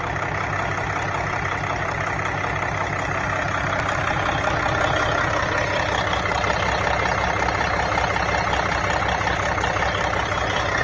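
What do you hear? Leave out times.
A 2011 PACCAR MX13 12.9-litre inline-six diesel engine, out of the truck and test-run on a stand, idles steadily.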